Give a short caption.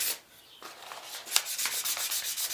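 Belt grinder sanding cocobolo knife-handle scales, the motor's hum under the hiss of wood against the belt.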